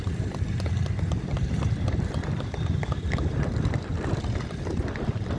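Several vintage motorcycle engines running as the bikes ride along the beach: a steady low sound with rapid exhaust pops.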